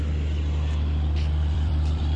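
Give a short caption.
Diesel engine of a train standing at the platform, idling with a steady low hum that does not change.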